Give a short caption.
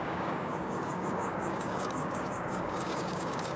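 Outdoor background: a steady low hum and rushing noise.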